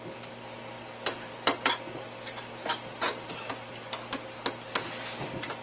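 Irregular small clicks and taps of a graphics card's plastic fan shroud and cooler being handled and pressed back together, the loudest about one and a half seconds in, over a faint steady hum.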